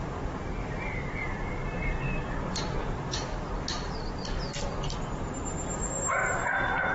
Lanuéjols, France - Rainy day
In this rainy and windy day, I just wait rain stops, but it never stops. A dog is devoured by boredom, and in this small village, nothing happens.
30 April 2016, 15:30